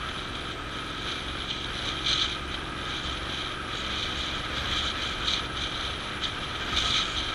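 Steady road noise of a car driving on a highway, heard from a camera mounted on the vehicle: a low rumble with a high whine over it and short rattles now and then.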